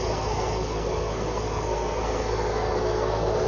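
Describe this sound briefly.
Tractor engine running steadily, driving a wheat thresher; a continuous even machine drone.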